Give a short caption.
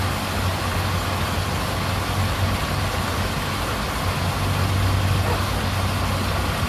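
Paddlewheel aerator running in a pond: the steady hum of its motor under the continuous splash and churn of the paddles beating the water.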